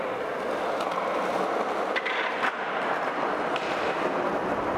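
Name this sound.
skateboard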